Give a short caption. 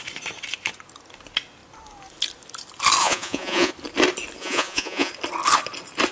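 Close-miked eating sounds.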